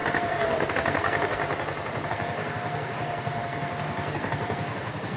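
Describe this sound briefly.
John Deere Model B tractor's two-cylinder gasoline engine running under load with a rapid popping beat while pulling a plow.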